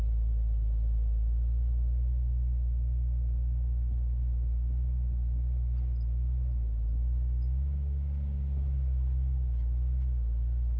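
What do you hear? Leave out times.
Off-road 4x4's engine running at low revs.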